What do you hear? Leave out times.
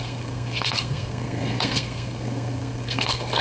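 Baseball trading cards being flipped from one hand-held stack to another: faint, short flicks and slides of card stock, a handful scattered through, over a low steady hum.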